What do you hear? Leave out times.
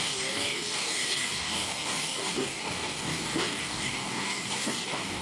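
Steam train running past: a steady hiss of steam from the locomotive.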